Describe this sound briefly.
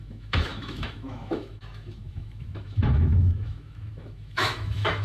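Kitchen wall-cupboard door handled: a few knocks and clacks.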